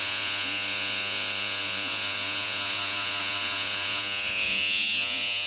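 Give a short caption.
Small handheld electric engraver running with a steady high-pitched buzz as its point works a portrait into polished black granite.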